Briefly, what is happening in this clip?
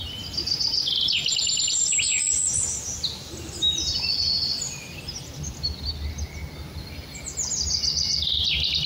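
Wild songbirds singing.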